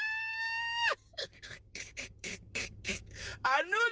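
A man laughing hard: a high, held falsetto squeal for about a second, then a quick run of breathy, gasping laugh pulses, then a falling laugh near the end.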